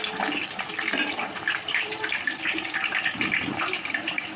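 Egg-batter-coated chicken satay skewers deep-frying in hot oil in a kadai: a steady, dense sizzle full of small crackling pops, during the first half-fry.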